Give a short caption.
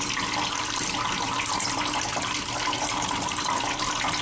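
Tap water running slowly into a cooking pot in a sink: a steady splashing stream.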